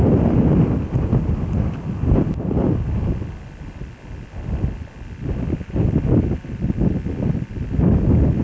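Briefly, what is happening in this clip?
Wind buffeting a camcorder microphone in gusts, with quieter lulls between them.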